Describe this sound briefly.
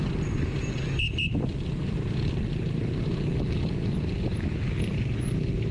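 Steady wind rush and rumble on the microphone of a moving rider, heaviest in the low end.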